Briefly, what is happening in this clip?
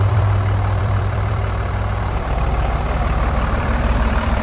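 Diesel engine of a Freightliner medium-duty service truck running steadily as the truck rolls slowly past close by, a deep even engine hum.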